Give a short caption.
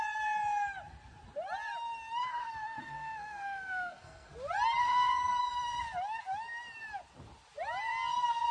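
Riders screaming on an enclosed tube water slide.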